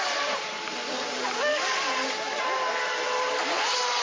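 Radio-controlled model speedboat running at speed close by, its motor whining and rising and falling in pitch as it turns, with spray hissing off the hull.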